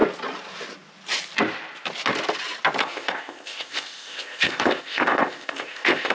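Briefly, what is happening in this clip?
Rough-sawn wooden boards knocking and clattering as they are pulled off a stack and laid down on other boards: a string of irregular sharp wooden knocks with scraping in between.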